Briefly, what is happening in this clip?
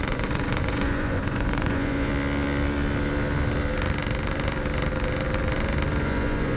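Yamaha RX-King's single-cylinder two-stroke engine running under way through a Standart Belek Packing Power aftermarket exhaust, its pitch slowly climbing.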